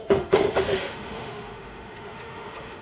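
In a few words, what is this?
cloth rubbing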